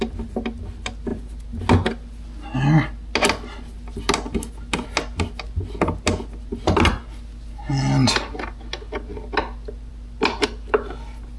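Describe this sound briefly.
Scattered small clicks and ticks from a hand-turned hex driver tightening stainless 5 mm screws through a clear plastic motorcycle air deflector, the tool and screws knocking against the plastic as they turn.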